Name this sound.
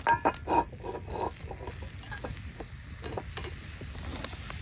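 cookware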